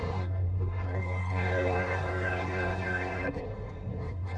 Pont des Arts, Paris, France - Accordion
Two persons are playing accordion on the Paris bridge called pont des Arts.